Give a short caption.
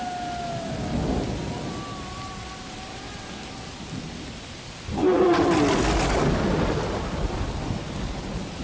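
Steady rain with thunder rumbling and rolling several times.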